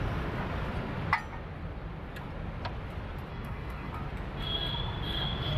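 Metal clinks from the removed front hub and steering knuckle with its brake disc being handled on a concrete floor: one sharp clink about a second in, then a few lighter ticks. Underneath runs a steady low rumble.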